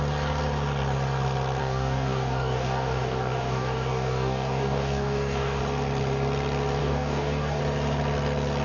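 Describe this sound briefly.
Case IH 120 four-wheel-drive tractor's diesel engine running steadily under load while pulling a tillage implement through the soil.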